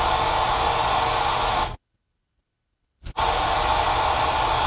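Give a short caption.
Steady open-squelch static hiss from a handheld amateur radio transceiver tuned for ISS packet reception.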